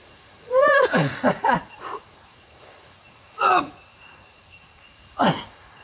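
A person's short wordless exclamations, three bursts spaced a couple of seconds apart, each falling in pitch; the first is the longest and loudest.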